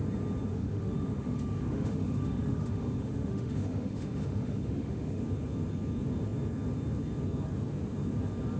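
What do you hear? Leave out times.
Aeroplane cabin noise in flight: a steady, unchanging rumble of engines and airflow, with a faint steady whine above it.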